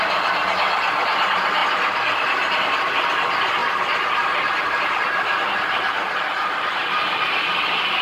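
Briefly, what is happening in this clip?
Model trains running on the layout: the rapid, rhythmic clicking and rattle of wheels over the track.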